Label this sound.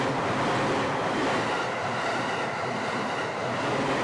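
train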